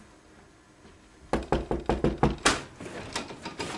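Knocking on a door: after a quiet start, a quick run of about eight sharp raps at roughly six a second, followed by a few fainter knocks or clicks.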